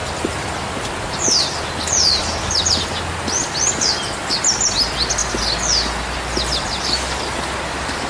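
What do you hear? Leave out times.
A bird chirping faintly.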